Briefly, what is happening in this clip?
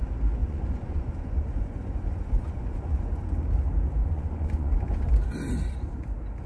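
Road noise inside a moving car: a steady low rumble of the engine and tyres on wet pavement, with scattered light ticks.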